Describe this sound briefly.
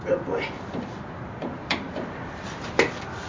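Phillips screwdriver turning out a slider screw at the front of a snowmobile skid rail: scattered sharp clicks and knocks of the tool on the screw and the metal rail.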